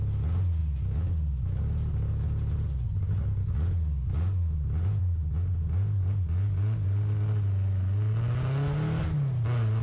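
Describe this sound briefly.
Triumph Spitfire's four-cylinder engine on an autocross run, heard onboard.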